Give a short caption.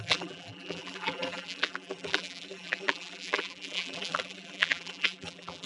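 Paper being folded by hand into alternating mountain and valley folds, making a run of short crinkles and crisp taps.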